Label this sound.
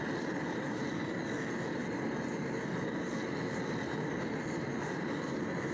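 gas torch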